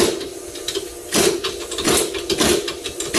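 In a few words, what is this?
impact wrench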